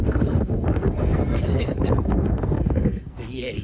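Wind buffeting the phone's microphone, a loud, low rumble that eases off about three seconds in, when a voice is briefly heard.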